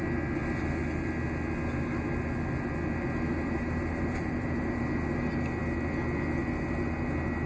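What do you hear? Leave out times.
Steady cabin noise of a Boeing 737-800 in flight, heard inside the cabin beside its CFM56-7B turbofan engine: a low, even drone of engine and rushing air with a thin, steady high whine over it.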